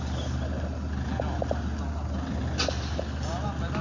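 Street ambience: a steady low hum with faint, distant voices and a few short, faint calls or tones.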